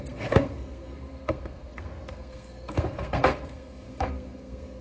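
Several short knocks and clatters of household objects being handled and set down, the loudest a little under a second in and around three seconds in, over a faint steady hum.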